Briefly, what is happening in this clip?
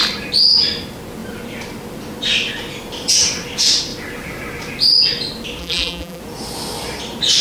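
Budgerigar giving about nine short, high chirps at irregular intervals, each a brief separate call.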